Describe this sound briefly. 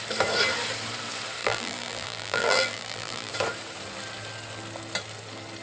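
Prawns and onions sizzling in oil in a metal pot as a steel spoon stirs in ground dried-mango paste, scraping the pot.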